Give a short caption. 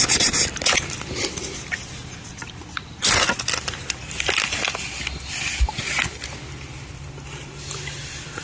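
Steel striker scraped along a ferrocerium (ferro) rod.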